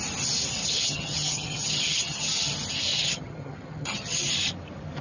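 Aerosol can of foam interior cleaner spraying with a loud hiss: one long burst of about three and a half seconds, then a second short burst of under a second.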